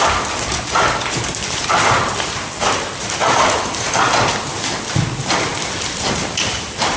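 A ridden horse's hooves falling on soft, churned sand arena footing: a series of dull, fairly faint footfalls about every half second to second.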